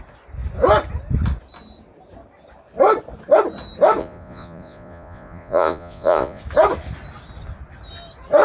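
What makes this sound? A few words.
dog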